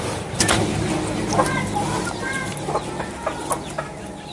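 Chickens clucking in a few short calls over the soft, wet rustle of feathers being pulled by hand from a scalded chicken, with one sharp knock about half a second in.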